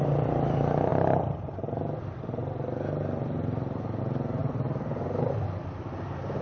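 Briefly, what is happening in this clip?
Motorcycle engine running while riding, over road and wind noise, its note changing with the throttle through town.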